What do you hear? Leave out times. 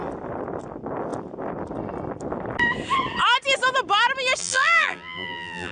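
A person's high, wordless vocalizing in bouts of rising and falling pitch, like laughing or whooping, over a steady rush of wind noise from riding a bicycle.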